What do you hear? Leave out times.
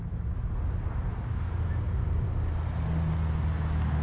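Subaru WRX's turbocharged boxer engine through an ETS cat-back exhaust, running as the car drives up, growing louder.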